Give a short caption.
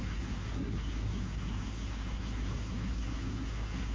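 Boat motor running steadily.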